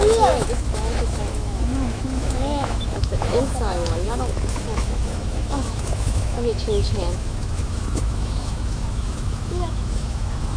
Fun at Chmielewski’s Blueberry Farm's last pick of the season. Birds, buckets, kids, cicadas and other bugs, airplane traffic, ants, people talking..
Church Audio CA-14 omnis on sunglasses dangling around my neck (not so smart) > Tascam DR100 MK-2
TX, USA, 29 May, 11:49